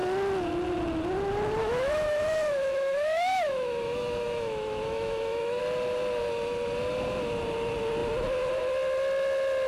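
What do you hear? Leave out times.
High-pitched whine of an FPV racing quadcopter's Dragonfly Hurricane 2207 2500KV brushless motors spinning three-blade props, heard from the onboard camera. The pitch follows the throttle.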